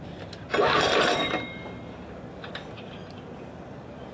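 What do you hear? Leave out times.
Small scooter engine being pull-started.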